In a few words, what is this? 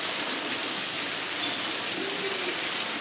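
waterfall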